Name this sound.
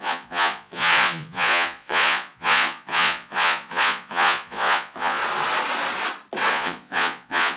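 spatula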